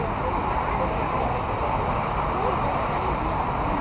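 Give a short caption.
Steady babble of many overlapping voices at a distance, with no single voice clear enough to make out.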